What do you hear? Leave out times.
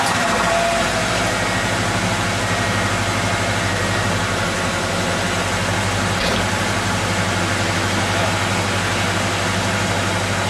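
Car engine running with a steady low hum.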